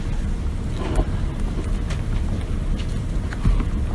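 Room noise with a few light, scattered taps or knocks.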